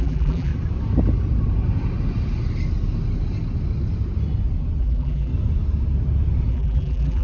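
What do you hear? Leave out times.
Steady deep road-and-engine rumble of a car driving, heard from inside the cabin.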